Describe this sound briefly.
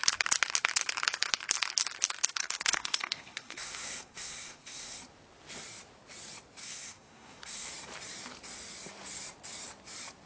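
Aerosol can of clear acrylic top-coat shaken hard.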